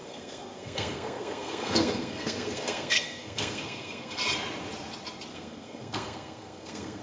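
A long steel band saw blade being handled and fed onto a blade-sharpening machine's frame: irregular metal knocks, scraping and rattling. There is a heavier knock about two seconds in and scraping clatters around the middle.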